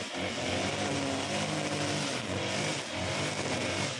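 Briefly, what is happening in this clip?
Honda GX35 single-cylinder four-stroke brush cutter running at high speed while cutting grass.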